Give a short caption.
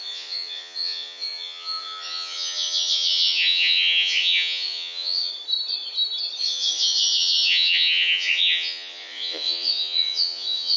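Songbird singing.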